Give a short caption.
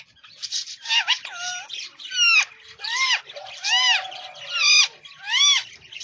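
Rose-ringed parakeet calling.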